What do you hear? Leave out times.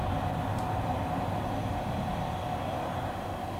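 Boeing 777-300ER's GE90 turbofans at takeoff power during the takeoff roll.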